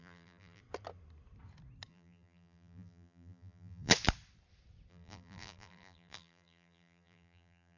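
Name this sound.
air rifle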